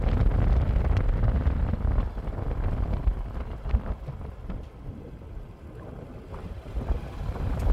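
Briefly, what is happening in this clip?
Motorcycle being ridden along a road, its engine running under wind noise buffeting the microphone.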